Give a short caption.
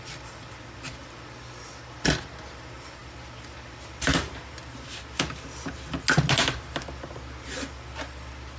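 A chef's knife cutting through a peeled butternut squash on a plastic cutting board: a few sharp knocks of the blade and squash against the board.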